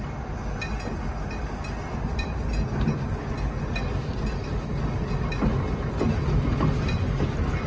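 Pacific Electric 'Blimp' interurban electric car rolling slowly past on steel rails, its wheels rumbling louder as it nears. A few clunks from the wheels come about two-thirds of the way in.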